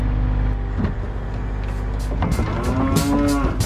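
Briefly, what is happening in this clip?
Compact farm tractor's diesel engine running steadily with a deep hum as its front loader lifts a bucket of topsoil.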